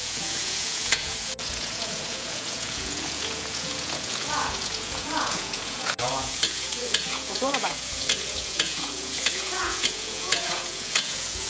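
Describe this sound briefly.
Chicken pieces sizzling as they are stir-fried in a hot wok with chilies and ginger: a steady hiss of frying, with a metal spatula scraping and clicking against the wok again and again.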